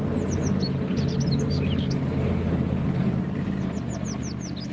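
Tank driving: a steady low engine rumble, with short high chirps over it at times, fading down toward the end.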